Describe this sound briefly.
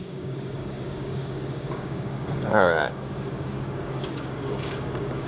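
TIG welder arc on aluminum, a tack weld.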